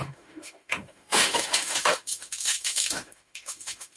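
Plastic wrapper of a trading card pack crinkling and crackling as it is handled and torn open by hand, with a louder stretch of crackling about one and a half seconds in.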